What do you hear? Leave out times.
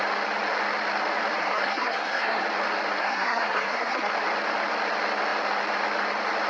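Steady hiss of white-noise static from a ghost box (spirit box) setup, with a faint low hum underneath.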